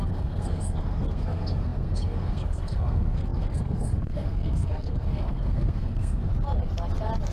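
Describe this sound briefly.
Loud, steady low rumble aboard a moving cruise boat, with passengers' voices faintly behind it.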